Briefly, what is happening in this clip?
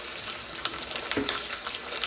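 Beef steaks sizzling with fine crackles as they sear in a very hot pan.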